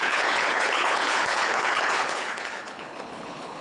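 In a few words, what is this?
applause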